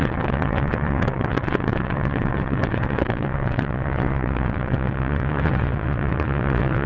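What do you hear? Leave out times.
Yamaha TDM parallel-twin motorcycle engine running at road speed under heavy wind rush on the camera.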